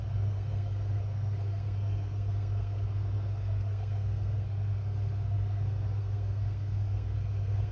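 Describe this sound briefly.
Washing machine running its Quick 30 (30 °C, 800 rpm) programme: a steady, unchanging deep motor hum with no breaks.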